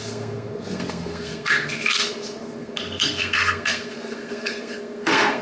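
A plastic remote control handled and set down on a table: several sharp clicks and crinkles, then one louder knock near the end.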